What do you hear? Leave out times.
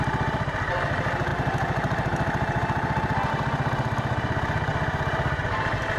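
400 cc Suzuki motorcycle engine, heard from on the bike, running at low road speed with an even, rapid pulsing beat.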